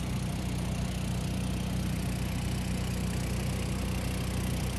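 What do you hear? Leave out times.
Fire trucks' diesel engines running steadily and working their water pumps, with the hiss of the water cannon jets spraying.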